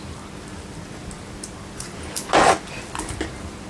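Light handling noises: a few small clicks, one sharp louder click a little past halfway, then a run of soft ticks. The sounds come from hands working aspidistra leaf strips and small pins around a floral-foam block in a plastic dish.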